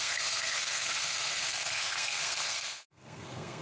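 Marinated chicken pieces sizzling in hot mustard oil, a loud steady frying hiss that cuts off suddenly about three seconds in. After it comes a quieter, lower simmer of the chicken cooking in its own juices.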